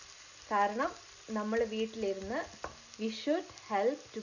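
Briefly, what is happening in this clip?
Sliced red onion and garlic sizzling in oil in a pot, stirred with a wooden spoon, under a person talking.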